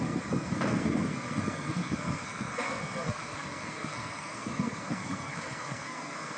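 Steam hissing steadily from a Great Western saddle tank steam locomotive, with a sharp metallic click about half a second in and a fainter one about two and a half seconds in.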